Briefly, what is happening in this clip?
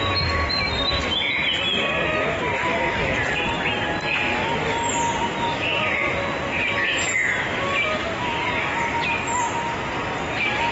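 Wild birds chirping.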